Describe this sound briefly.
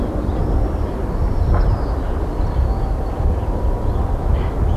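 Distant rumble of a Boeing 777-300's twin jet engines as the airliner climbs away after takeoff, slowly fading. Birds call briefly and repeatedly over it.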